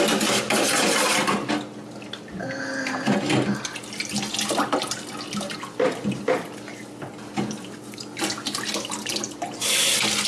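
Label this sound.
kitchen sink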